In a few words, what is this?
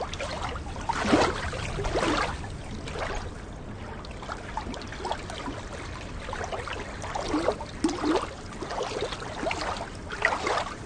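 lapping water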